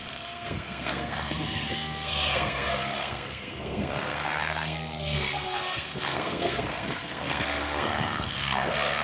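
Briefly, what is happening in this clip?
Goblin 700 radio-controlled helicopter in flight: its rotor blades whirring, the pitch rising and falling as it manoeuvres.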